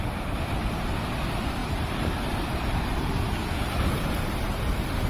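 Rough sea's heavy surf breaking and churning over a rocky shore: a steady, dense rush with a deep rumble, swelling slightly near the end as a wave crashes onto the rocks.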